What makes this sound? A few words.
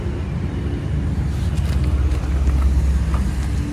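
engine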